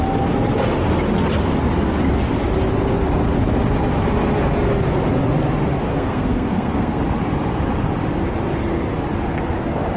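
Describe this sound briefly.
Steady street traffic noise from passing vehicles.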